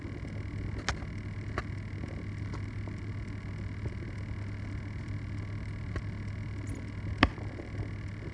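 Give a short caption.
Steady low hum and hiss, with three sharp clicks.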